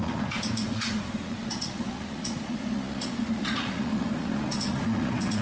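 Scattered, irregular clicks of a computer mouse during on-screen layout work, over a steady low hum.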